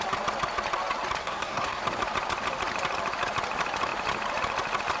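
Vintage single-cylinder stationary engine with twin flywheels running steadily, driving a flat belt, with a rapid, even mechanical clatter.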